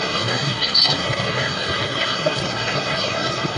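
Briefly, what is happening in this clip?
Belt-driven lathe running steadily as a cutting tool skims the copper commutator of a starter motor armature.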